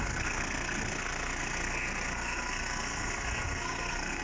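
Mazda Bongo campervan's engine idling steadily while its electric pop-top roof motors up.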